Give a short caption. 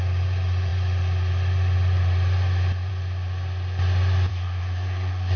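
New Holland T6.130 tractor's diesel engine running steadily under load while pulling a Baldan 24-disc offset harrow, a low steady drone. Its loudness jumps up and down several times.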